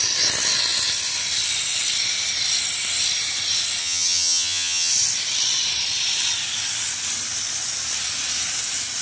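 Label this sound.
spray gun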